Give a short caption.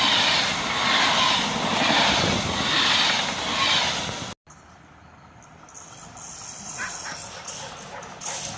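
A train passes close and loud.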